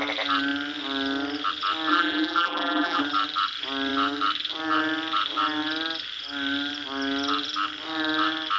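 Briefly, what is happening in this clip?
A chorus of many frogs croaking, their repeated calls overlapping continuously with no break, over a steady high-pitched drone.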